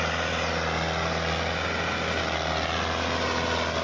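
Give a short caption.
Hindustan tractor's diesel engine running steadily under heavy load as it pulls a trailer piled high with sugarcane.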